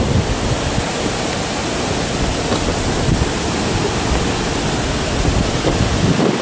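Steady hiss, with a few soft low knocks in the last couple of seconds.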